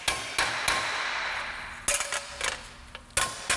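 Hammer striking the tab of a thin stamped-steel brake backing plate clamped in a bench vise, bending the tab over: sharp metallic blows about three a second, a single blow about two seconds in, then another quick run near the end.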